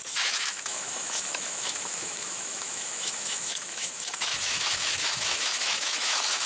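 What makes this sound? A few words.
knife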